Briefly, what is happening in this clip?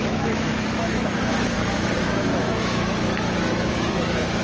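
Radio-controlled model helicopter flying overhead: a steady low drone of rotor and engine.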